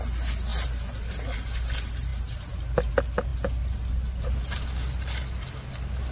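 Steady high-pitched insect drone over a low steady rumble, with four quick clicks close together about two and a half seconds in.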